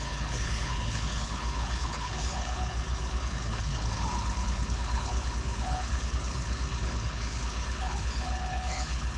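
Diesel engine of a Volvo EW145B wheeled excavator running steadily with a low, even pulsing as it digs and loads rock, with short high tones coming and going.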